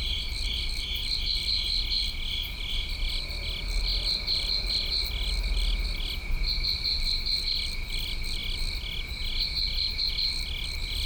귀뚜라미 X 배수관 crickets within a covered drain
귀뚜라미 X 배수관_crickets within a covered drain